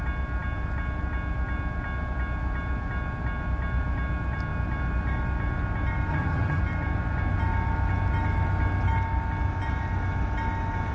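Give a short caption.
Pair of GE C44-9W diesel-electric locomotives approaching and passing on a manifest freight, their engine rumble growing louder, while grade-crossing bells ring steadily.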